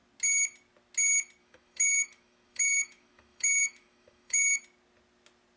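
GSM alarm control panel's built-in buzzer beeping six times, short high-pitched beeps evenly spaced a little under a second apart, answering presses on its keypad.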